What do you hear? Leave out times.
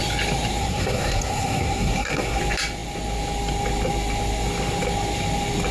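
Small scattered clicks and light knocks of a thermostat sensor's metal clip, its plastic cover and spade-terminal wires being handled and fitted onto a coffee maker's heater plate. A steady low hum runs underneath.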